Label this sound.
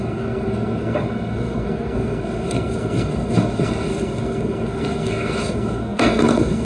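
cutting board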